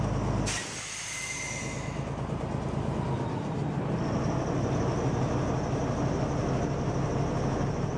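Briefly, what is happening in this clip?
Árpád diesel railcar running along the line, heard from inside the driver's cab: a steady engine drone with wheel and rail noise.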